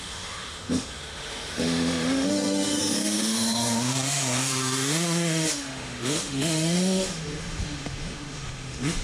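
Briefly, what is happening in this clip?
Honda CR85R 85cc two-stroke dirt bike fitted with an FMF exhaust, revving up again and again and dropping back between shifts as it rides the track.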